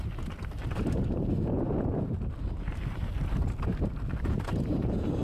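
Mountain bike rattling down a rocky dirt trail, with tyres crunching over stones and frequent knocks and clatter from the bike, under steady wind noise on the microphone.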